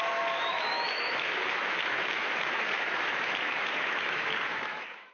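Audience applauding a choir performance, with a couple of held cheers at the start and a short rising whistle about a second in. The applause fades out abruptly a little after five seconds.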